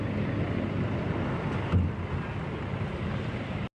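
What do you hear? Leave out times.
Steady vehicle and engine noise of a bus terminal around a parked coach.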